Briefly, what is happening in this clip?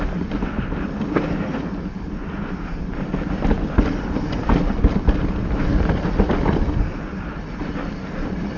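Electric mountain bike ridden over a rough trail: a steady hum with frequent knocks and rattles from the bike over the ground, and wind on the microphone.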